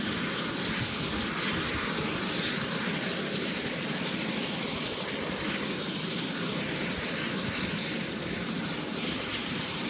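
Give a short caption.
Eurocopter EC130 helicopter's turbine engine running steadily on the ground: a constant whine with one thin high tone over an even rush of noise.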